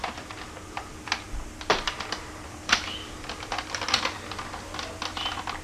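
Scattered light clicks and taps at irregular intervals, a few a second at most.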